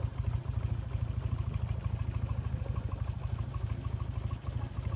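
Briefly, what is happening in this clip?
1955 Ariel Cyclone's 650cc twin engine idling steadily, with an even, rapid beat of firing pulses.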